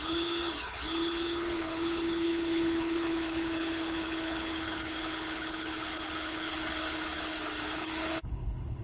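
Cordless drill boring engine mounting holes through the metal frame of a stump grinder. It starts briefly, stops for a moment, then runs with a long steady whine that cuts off suddenly about eight seconds in.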